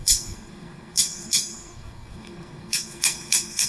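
Scissors snipping close to a binaural microphone, in a mock haircut. There are crisp, separate snips: one near the start, a pair a little after a second in, and four in quick succession about three seconds in.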